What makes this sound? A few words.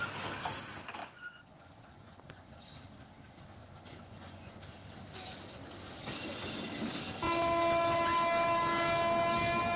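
train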